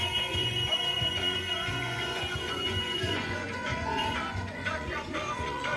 Rue de la Mare A Joncs, Réunion - 20200626 debauche-electorale CILAOS-.mare-a-jonc
20200626 vers 21h passage du cortège au bord du petit lac, CILAOS